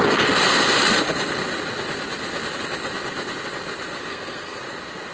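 A bullet strikes a pressurised fire extinguisher: a sharp crack, then a loud rushing hiss as it bursts and sprays out its powder. The hiss stays strong for about a second, then fades steadily over several seconds.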